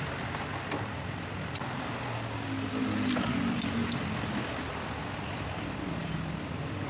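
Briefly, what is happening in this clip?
Motor vehicle traffic going by, a low hum that swells and fades several times.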